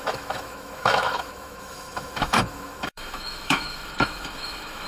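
A series of separate knocks and thumps, heard from inside a car, the loudest about two and a half seconds in.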